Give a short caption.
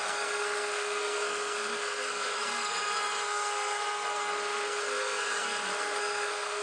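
CNC router spindle milling 6061 aluminium with an end mill: a steady high whine over the cutting noise.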